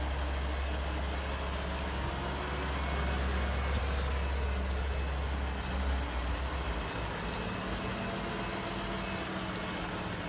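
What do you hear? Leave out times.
Heavy-haul truck pulling a 75-tonne box girder on a multi-axle trailer.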